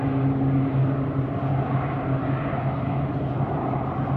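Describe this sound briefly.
Air Tractor AT-802 Fire Boss turboprop engine and propeller running steadily as the floatplane skims the lake scooping water.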